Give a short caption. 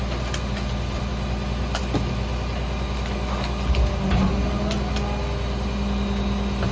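Rear-loader garbage truck running.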